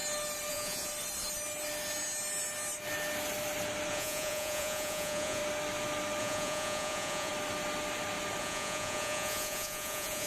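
Woodmaster WM-D200FR double-end four-axis CNC tenoning machine running, its spindle motors giving a steady whine under the noise of cutters milling a wooden workpiece. About two and a half seconds in, the noise turns brighter and hissier.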